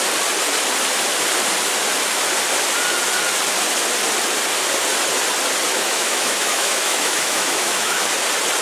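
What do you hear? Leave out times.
Waterfall and a rushing river cascade: a steady, loud rush of falling water.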